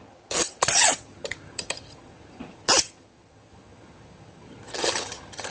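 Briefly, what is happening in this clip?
Nylon (polyamide 66) cable ties being handled: sharp plastic clicks and short rasps.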